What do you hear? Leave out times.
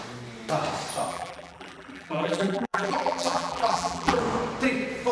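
A man's voice calling out at intervals, with thuds and taps of sneakers landing on a wooden floor during kicking and stepping exercises.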